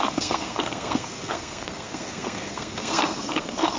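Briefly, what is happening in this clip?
Horse eating feed out of a bucket.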